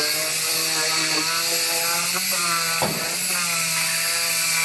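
Pneumatic disc grinder running against sheet-metal body panel, stripping coating to bare metal: a steady whine whose pitch sags and recovers as the disc is pressed on and eased off. A single sharp knock sounds about three seconds in.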